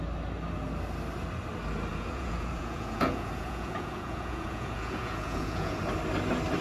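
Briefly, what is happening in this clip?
CAT 320D2 crawler excavator's diesel engine running while the machine travels on its steel tracks, with the track links clanking and knocking.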